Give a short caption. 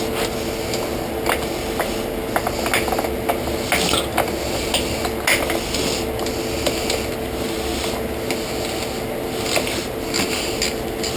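Metal hand tools clicking and clinking against a motorcycle engine as a wrench is worked on it.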